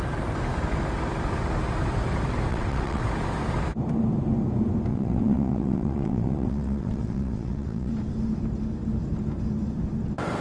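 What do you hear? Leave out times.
Mercedes-AMG GT Coupé's twin-turbo 4.0-litre V8 running at a steady cruise, with tyre and road noise.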